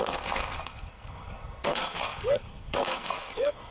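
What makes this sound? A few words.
pistol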